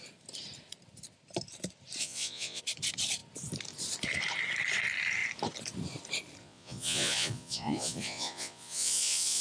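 Loose dry hay rustling and crunching as it is packed down into an ABS-pipe windrow moisture sampler with a plastic plunger, with short scrapes and knocks of the plunger in the tube. The hay is being compressed dense enough for a bale moisture probe to read it.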